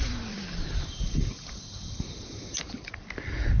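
A spinning-rod cast: a swish at the start, then fishing line hissing off the reel for about two seconds, and a single sharp click near the end.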